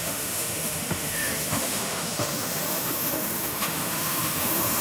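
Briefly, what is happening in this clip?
Hunslet Austerity 0-6-0 saddle-tank steam locomotive moving slowly along the track with a steady hiss of escaping steam.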